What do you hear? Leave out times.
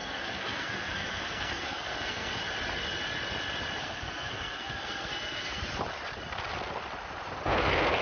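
Motorcycle riding along a road: steady engine and road noise.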